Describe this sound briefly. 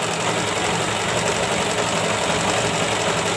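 Electric sewing machine stitching layered fabric strips together.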